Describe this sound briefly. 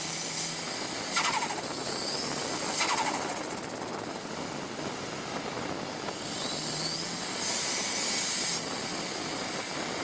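Ford Cosworth race car's turbocharged four-cylinder engine at full throttle, heard from inside the stripped cabin: revs climb repeatedly and break off at each upshift as the car accelerates hard.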